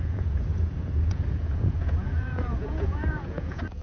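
Steady low rumble of wind buffeting the phone's microphone and road noise from a moving car, with faint voices over it about halfway through.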